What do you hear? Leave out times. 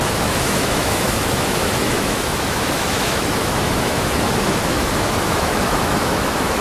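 Wind-driven waves breaking on the shore with wind blowing: a steady rushing noise.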